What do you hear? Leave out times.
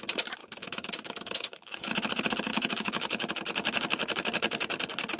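Ratchet clicking as the nut on a hand-operated rivnut setting tool is wound up to compress a rivnut.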